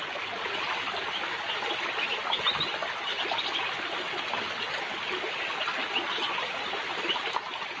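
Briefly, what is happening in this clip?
Steady rushing and trickling of a forest stream.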